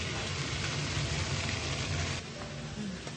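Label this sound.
frying food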